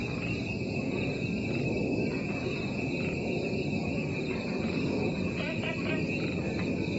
江山樂活, 埔里鎮桃米里 - frog and Aircraft
All kinds of frog sounds, Aircraft flying through
Zoom H2n MS+XY
Puli Township, 華龍巷164號, 19 April